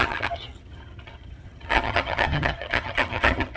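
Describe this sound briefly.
Peeled raw green mango rubbed back and forth on a flat stainless steel grater.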